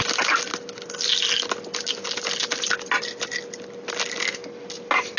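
Freshly pumped breast milk being poured into a plastic Medela bottle, amid scattered clicks and crackles of plastic containers being handled.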